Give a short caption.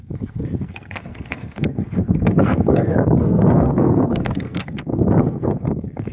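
Indistinct, muffled talking, mixed with knocks and rustles from the phone being handled close to the microphone.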